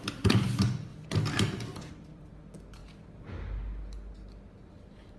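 Motorised cigarette-rolling machine (Prof Matic T3) running a filling cycle, its motor-driven slide clattering as it packs tobacco into a filter tube, in two loud spells about half a second in and one and a half seconds in, followed by a fainter low rumble.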